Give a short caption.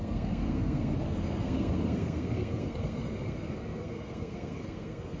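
Class 60 diesel locomotive passing close by at the head of a freight train.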